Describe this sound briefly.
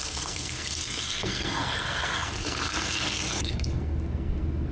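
Water from a handheld shower sprayer hissing and splashing onto a cat's wet fur in a plastic tub.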